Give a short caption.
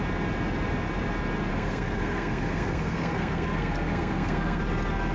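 Safari vehicle's engine running steadily with a low rumble and a humming tone.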